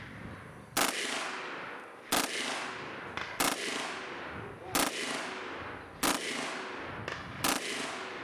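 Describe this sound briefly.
M16A1 5.56 mm rifle fired one shot at a time.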